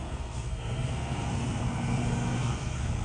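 Engine of a custom 1940s street rod running low and steady as the car rolls slowly by.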